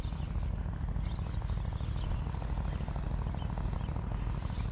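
Wind rumbling on the microphone, with the fine fast ticking of a spinning reel being cranked as a lure is retrieved.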